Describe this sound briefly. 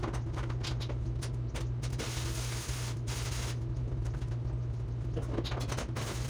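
Stick welding with an E6011 electrode: the arc crackles and spits irregularly over a steady low hum.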